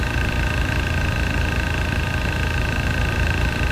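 Steady helicopter drone: a low rumble under two steady high-pitched tones.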